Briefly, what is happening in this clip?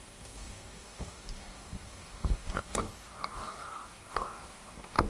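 Several sharp clicks and knocks at uneven spacing, a few with a short ring after them.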